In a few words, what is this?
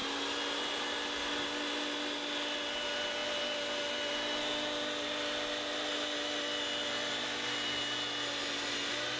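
power brush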